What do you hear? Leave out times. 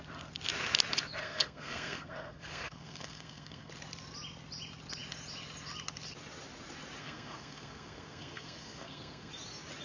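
Irregular clicks and crackles of boiled prawn shells being peeled by hand, with chewing, and a few bird chirps now and then.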